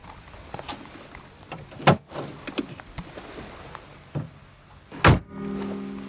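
Two heavy thuds about three seconds apart, the second the louder, as a car's bonnet is brought down and shut over a blanket laid across the engine. A steady low hum follows the second thud.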